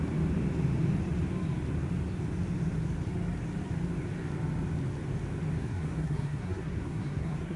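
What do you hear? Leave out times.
A steady low rumble of background noise.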